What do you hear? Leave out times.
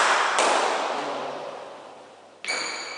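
Table tennis ball strikes echoing in a large hall.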